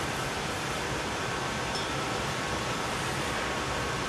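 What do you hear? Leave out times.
Steady rushing roar with a low hum underneath: the gas burners and ventilation of a glassblowing hot shop running continuously.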